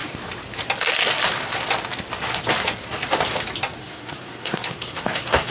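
Irregular scraping, rustling and crunching as a freshly sawn wooden slab is handled and lifted off the log, with a sharp knock near the end.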